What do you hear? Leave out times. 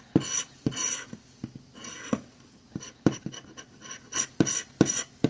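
Scratch-off lottery ticket being scratched with a handheld scratcher: short rasping strokes and clicks in irregular bunches.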